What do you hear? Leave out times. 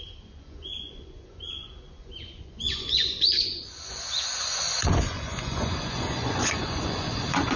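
Small birds chirping, a short call repeated quickly.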